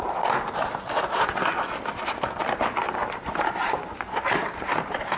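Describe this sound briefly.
Handling noise from unpacking a cardboard model-kit box: light rustles, scrapes and small clicks as a foam relief piece is taken out.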